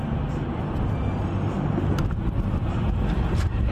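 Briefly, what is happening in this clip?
Steady road and tyre noise of a car driving on a wet road, heard from inside the car.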